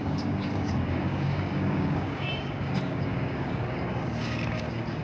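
A motor vehicle engine running steadily, a low drone that wavers slightly in pitch.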